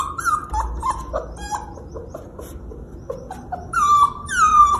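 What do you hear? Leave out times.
Puppy whining and whimpering in bouts of short, high, wavering cries.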